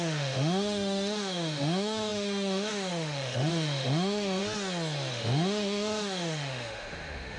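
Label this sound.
chainsaw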